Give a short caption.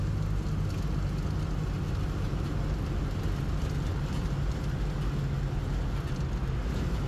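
Steady engine and road noise of a vehicle driving along.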